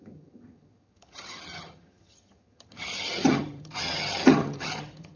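Cordless drill-driver driving small screws into a plywood disc in several short whirring runs, three of them ending in a sharp click.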